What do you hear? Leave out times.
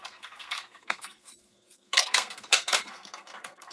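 Screws being taken out of the plastic back cover of a CRT television: repeated bursts of metallic clinking and scraping from the screwdriver and screws, over a faint steady hum.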